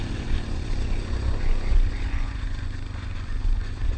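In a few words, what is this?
ATV engine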